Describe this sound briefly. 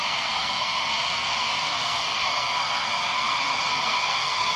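Airbus A220-100's Pratt & Whitney PW1500G geared turbofans running at taxi power: a steady jet hiss with several held whining tones, growing slowly louder.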